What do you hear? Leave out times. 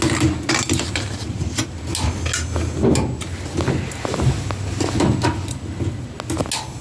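Irregular clicks, taps and knocks from handling around the open furnace cabinet and its wiring, over a low steady hum.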